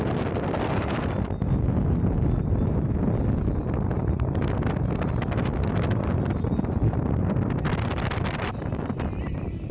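Wind buffeting the microphone of a camera filming from a moving vehicle: a loud, steady rumble with spells of crackly hiss that come and go.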